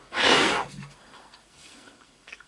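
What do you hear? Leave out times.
Fret saw cutting slots in an ebony fretboard held in a wooden slotting jig: irregular short saw strokes and knocks.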